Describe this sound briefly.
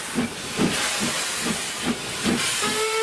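Steam locomotive pulling away: a steady steam hiss.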